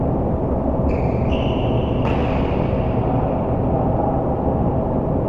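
Indoor badminton hall ambience: a steady low rumble with a faint hum. A brief high squeak comes about one and a half seconds in, followed just under a second later by a single sharp hit from the play on court.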